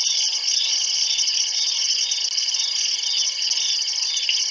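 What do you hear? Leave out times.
Night insect chorus, crickets among them.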